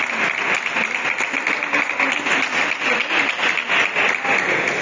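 Spectators clapping, with a few voices mixed in, just after a point is won in a table tennis rally. The clapping stops near the end.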